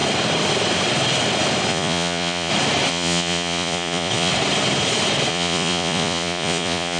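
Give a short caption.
Airbus EC135 rescue helicopter's twin turbine engines running on the ground after landing, with the rotor noise and a steady high turbine whine.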